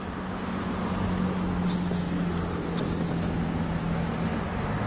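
A steady low engine-like hum holding one pitch, dropping lower near the end, over the even rush of river water.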